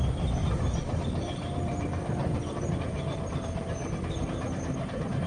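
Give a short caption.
Caterpillar D8R crawler bulldozer driving on its steel tracks.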